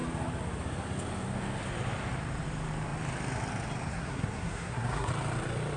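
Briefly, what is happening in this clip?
Road traffic passing close by: motor scooters and cars going past one after another, with a steady engine hum and tyre noise.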